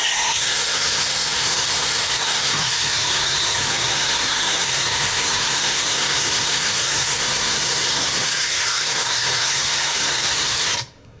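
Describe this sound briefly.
Milwaukee cordless drill boring into the table saw stand's metal frame rail. It runs in long steady stretches with a whine and stops briefly a few times, climbing in pitch each time it spins back up.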